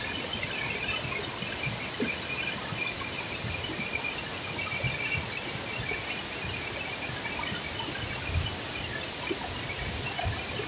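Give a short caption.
Steady rushing hiss of a waterfall plunging into its pool.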